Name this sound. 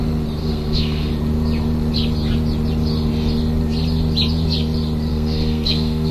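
humming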